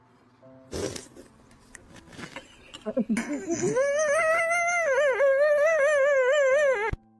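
A loud, long crying wail with a wavering pitch, starting about three seconds in and cutting off suddenly near the end. Before it come a few short sobbing sounds and a sharp noise about half a second in.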